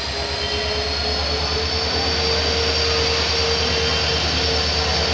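WDP4D diesel locomotive running as the train pulls in: a pulsing low rumble with a steady whine, growing gradually louder.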